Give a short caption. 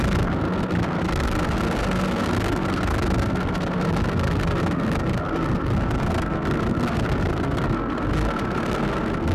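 Wind rushing over the microphone mixed with the constant drone of the moving vehicle that carries the camera, with a steady whine above it.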